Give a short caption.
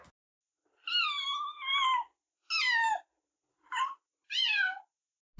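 A string of short animal-call clips cut together. First a stretch of scuffling, clicky noise.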